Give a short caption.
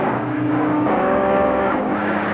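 Radio receiver audio from a transceiver tuned to a busy band: steady static hiss with several continuous heterodyne tones from other carriers.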